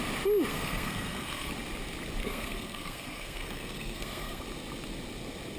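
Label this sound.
surf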